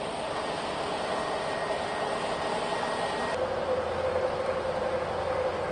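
Steady road and engine noise of a car driving along a highway. About two-thirds of the way through it changes abruptly to a different steady drone with a deeper hum.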